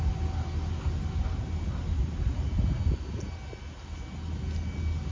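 Steady low rumble with a faint steady hum above it, dipping briefly about three and a half seconds in.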